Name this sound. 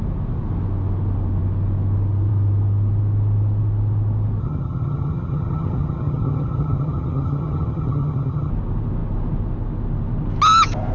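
car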